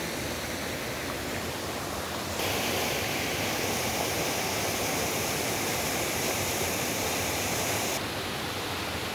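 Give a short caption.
Waterfall rushing steadily.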